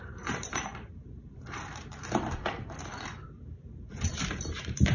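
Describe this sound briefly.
Dog's metal collar tag jingling and clinking against a hardwood floor as the dog noses along the boards, in several short bursts with a few soft thumps.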